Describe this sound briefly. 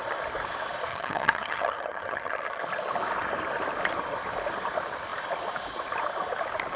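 Underwater recording noise.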